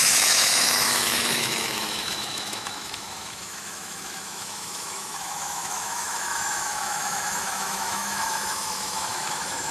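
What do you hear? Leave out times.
Märklin H0 model trains running on metal M-track: wheels rattling over the rails and locomotive motors whirring.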